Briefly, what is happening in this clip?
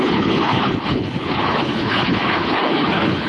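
Aircraft engines of a plane taking off or landing close by.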